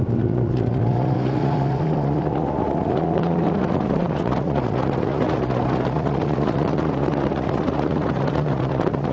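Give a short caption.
Toyota MR2 Turbo's turbocharged four-cylinder engine heard from inside the cabin while the car is driven hard, the revs climbing and falling again and again with sharp drops after the longer pulls.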